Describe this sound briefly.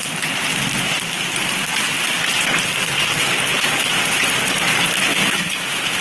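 Rain mixed with small hail falling on wet pavement and grass: a steady hiss of rain with frequent sharp ticks of individual hailstones striking.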